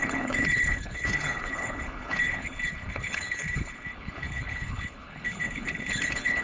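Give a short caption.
Mountain bike rolling fast down a rocky dirt singletrack: a continuous clatter and rattle of the bike and tyres over stones, with wind rushing over the mic and a steady high whine throughout.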